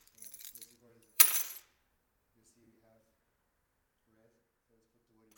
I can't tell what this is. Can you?
Sound effects > Objects / House appliances
Raw recording of a keychain rattles, shakes, drops, and grabs on a table, inside a classroom. Recording was done through Roland R26 recording device, using an AKG P220 large diaphragm condenser microphone.
shake, drop, grab